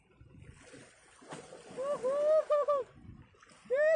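Waves washing over shore rocks, then a person's voice calling out loudly twice, long drawn-out high-pitched calls with no clear words, about two seconds in and again near the end.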